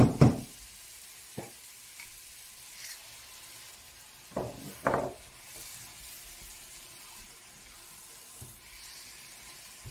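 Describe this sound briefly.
Chickpea and vegetable curry sizzling in a frying pan as tomato sauce is poured in and stirred. Several sharp knocks against the pan.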